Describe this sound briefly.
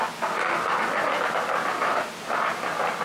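A small ball clattering and rolling around inside the hard plastic track of a Catit Senses Circuit cat toy as kittens bat at it. It comes in several bursts of rattling clicks and knocks.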